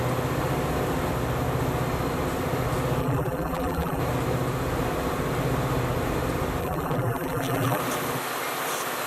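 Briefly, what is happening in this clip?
Metra diesel push-pull commuter train of bilevel gallery cars running past on the tracks, a steady rail rumble with a low diesel drone that pulses slowly.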